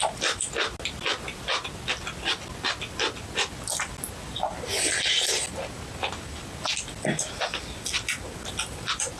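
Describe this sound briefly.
Close-miked eating sounds.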